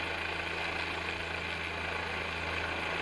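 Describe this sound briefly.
Helicopter hovering overhead: a steady, unbroken running of turbine and rotor.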